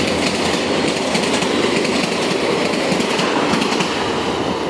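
VIA Rail passenger train's coaches passing at speed, wheels clattering over the rails in a loud, steady rush.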